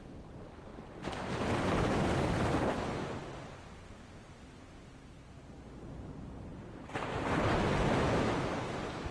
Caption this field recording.
Sound wave, In the beach, Zoom H6 +Rode NT4